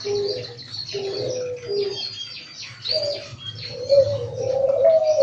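Several caged doves (Barbary-type turtle doves and spotted doves) cooing in overlapping low, wavering phrases, with small birds chirping over them at a higher pitch.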